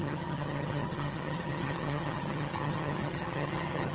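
Motorcycle engine running steadily while riding along a road, with road and wind noise.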